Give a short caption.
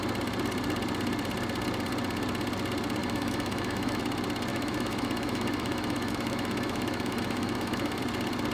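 Steady mechanical whirr and hum of an 8mm film projector running, unchanged across the picture's cuts: the transfer noise of a silent home movie, with no sound from the snowy scenes themselves.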